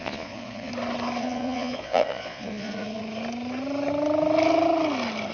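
A person's voice imitating a truck engine for a push-along plastic toy dump truck. A steady hum is broken by a brief knock about two seconds in, then a second hum rises in pitch like revving and drops back near the end.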